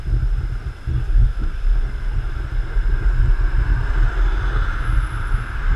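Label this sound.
wind noise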